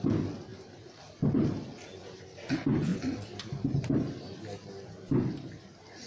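A drum beating a slow, steady march, one stroke roughly every second and a quarter, each stroke dying away with a reverberant tail.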